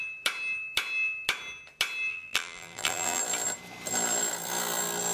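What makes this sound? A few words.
hammer and anvil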